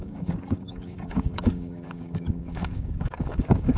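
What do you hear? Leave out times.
Irregular knocks and clunks from a wooden Mirror dinghy's hull and fittings as gear is handled aboard.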